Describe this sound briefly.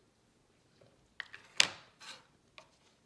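Small camera lens filters being handled and lifted out of the foam slots of their metal storage tin: scattered rubbing and scraping with light clicks.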